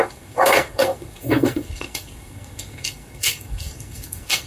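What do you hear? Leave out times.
Handling noise from a plastic relay socket and a small screwdriver working its terminal screw.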